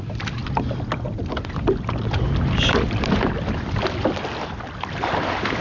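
Water splashing and sloshing around a kayak at sea, with short knocks and a louder splash about two and a half seconds in, over a steady low rumble of wind on the microphone.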